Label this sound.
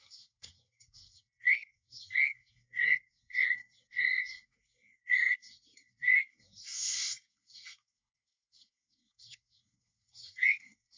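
parakeet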